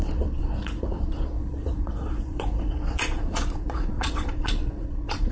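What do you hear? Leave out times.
Close-up eating sounds of a person chewing fried fish: many short, sharp mouth smacks and clicks of chewing and lip-smacking, with fingers picking at the fish. A faint steady hum runs underneath.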